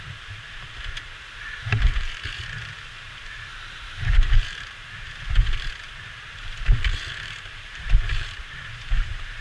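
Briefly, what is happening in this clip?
Honda XL500S single-cylinder four-stroke dual-sport bike climbing a rough, muddy trail, heard through a handlebar-mounted action-camera case: a steady muffled drone with about a dozen heavy low thumps at irregular intervals as the bike jolts over rocks and ruts.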